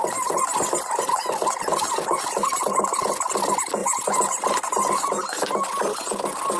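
Needle file rasping in quick, even strokes between the cast aluminium cooling fins of a Malossi cylinder head, deburring the casting flash.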